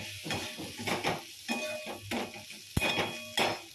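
Steel spatula scraping and stirring diced ridge gourd, potato and onion frying with ground spices in a kadai, the food sizzling under repeated scrapes about twice a second. A sharp click comes about three seconds in.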